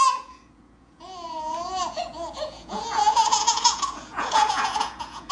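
A baby laughing: a short squeal, then a wavering high cry, then laughter in quick repeated bursts.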